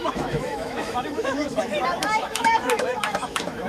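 Indistinct chatter of several spectators talking over one another, with a quick run of sharp clicks in the middle of it.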